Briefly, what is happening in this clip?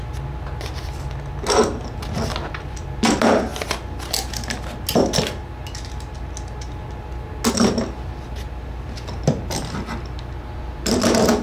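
Bar clamps being loosened and laid down on a wooden workbench: a string of separate clacks and knocks.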